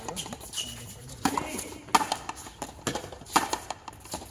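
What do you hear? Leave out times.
Frontenis ball play: the hard rubber ball struck by strung rackets and smacking off the fronton's front wall, about seven sharp smacks, several coming in quick pairs.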